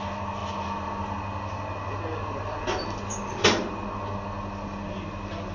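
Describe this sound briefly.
Horizontal ribbon feed mixer running empty, its helical ribbon agitator turning in the metal trough with a steady mechanical hum.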